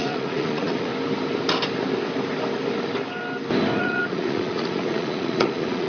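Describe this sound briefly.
A steady machine hum with steady whining tones, and a few sharp knocks of sheet metal as a truck bedside panel hanging from a hoist is handled into place.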